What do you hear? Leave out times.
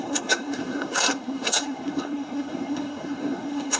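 Plastic casing and metal shield plate of a portable CD player clicking and knocking as they are handled and fitted back together.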